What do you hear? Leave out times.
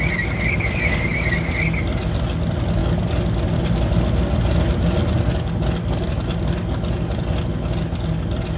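A car engine running with a steady low rumble.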